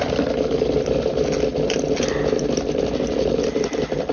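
Beyblade spinning tops whirring steadily, with a fine rapid rattle.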